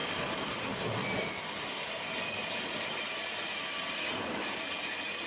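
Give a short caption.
Passenger train of České dráhy coaches rolling slowly along the platform as it pulls into the station.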